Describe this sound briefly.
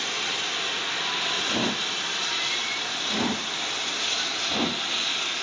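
GWR Castle-class 4-6-0 steam locomotive Clun Castle blowing off steam in a loud, steady hiss.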